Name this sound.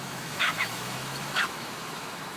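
dog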